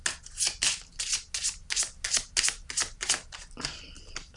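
Deck of tarot cards being shuffled by hand: a quick run of soft card flicks, several a second, thinning out near the end.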